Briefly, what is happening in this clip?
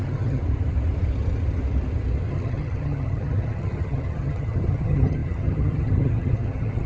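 Squid-fishing boat's engine running under way with a steady low drone as the boat passes close by, with water rushing along the hull from its wake.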